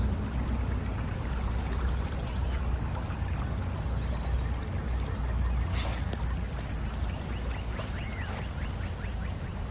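Shallow creek water trickling over rocks, a steady rushing hiss under a steady low rumble, with one brief knock about six seconds in.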